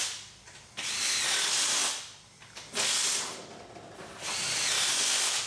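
Impact wrench running in about five short bursts of a second or so each, several spinning up with a rising whine, as lug nuts are run onto a truck wheel.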